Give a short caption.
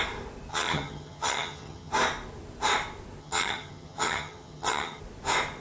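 A woman doing Kundalini breath of fire.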